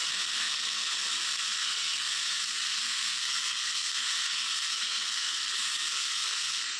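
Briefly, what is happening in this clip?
Storm runoff rushing into a street drain grate, a loud steady rush of water.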